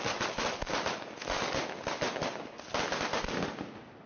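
Firecrackers going off on the ground in a fast, continuous run of sharp cracks and bangs, with a fresh loud surge about three seconds in, then dying away near the end.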